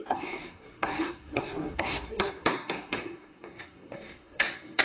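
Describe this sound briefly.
Chopped garlic being scraped off a wooden cutting board into a ceramic bowl.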